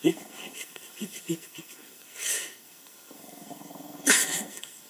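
Small black curly-coated dog growling low as a face is brought close to it: a few short grunting growls in the first two seconds, then a longer low growl from about three and a half seconds in, with a short sharp sound just after four seconds in.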